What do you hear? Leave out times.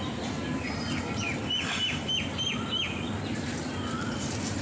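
Small birds chirping: short high chirps.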